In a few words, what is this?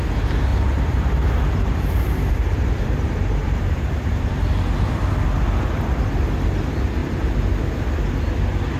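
road traffic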